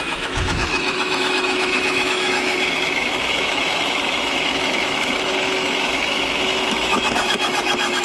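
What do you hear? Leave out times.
Garden shredder running steadily with a constant motor hum while evergreen branches are fed in, its blades chewing them with continuous crackling and rattling.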